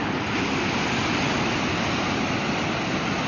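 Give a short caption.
A muddy river in flood after an hour of rain, its swollen, turbulent water rushing under a bridge.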